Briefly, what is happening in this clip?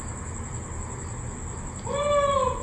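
One short animal call.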